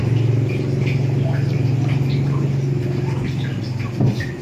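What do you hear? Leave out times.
Capcay heating in an aluminium wok, with faint scattered crackling and bubbling over a steady low hum.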